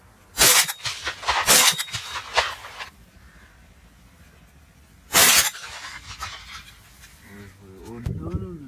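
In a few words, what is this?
bang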